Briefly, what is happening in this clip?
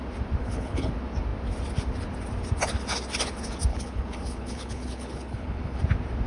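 Paper and notebook pages being handled: soft rustles, crinkles and light taps.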